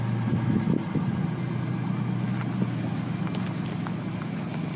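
Pickup truck engine idling with a steady low hum, a little fainter after about three seconds, with a few light footsteps crunching on gravel.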